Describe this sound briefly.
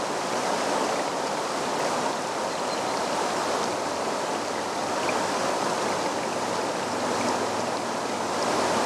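Shallow mountain stream running over stones: a steady rushing babble of water.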